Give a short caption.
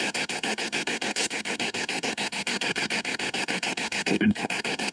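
Spirit box (ghost box) sweeping through radio stations, played through a small Bluetooth speaker.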